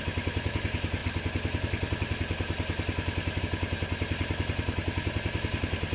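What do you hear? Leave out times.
Royal Enfield Hunter 350 single-cylinder engine idling with a steady, even beat.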